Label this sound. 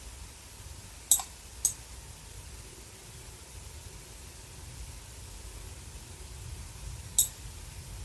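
computer mouse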